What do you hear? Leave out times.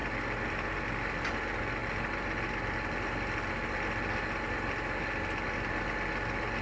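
Tractor engine running steadily at idle while its hydraulics fold up the wings of a Lemken Gigant 1000 cultivator, with a steady whine over the engine hum.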